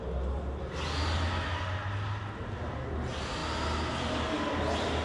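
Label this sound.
RC car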